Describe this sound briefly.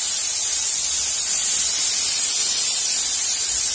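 Pneumatic spray gun spraying glue onto upholstery foam.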